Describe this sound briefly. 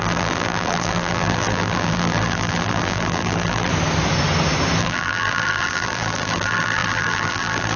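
Steady city traffic rumble.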